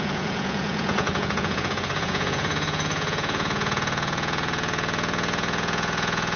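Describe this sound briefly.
Homemade bandsaw mill running under its own engine, driving the band blade round its wheels.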